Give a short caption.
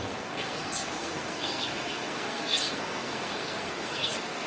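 Small garden songbirds chirping and calling throughout in quick, scattered notes.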